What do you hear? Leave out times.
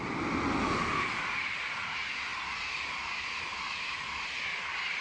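PKP Intercity passenger train hauled by an EU160 electric locomotive passing through the station at speed.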